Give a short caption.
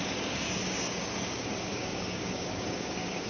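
Steady, even hissing drone in a welding shop while a TIG torch lays the capping pass on a 12-inch steel pipe joint, with a faint low hum underneath.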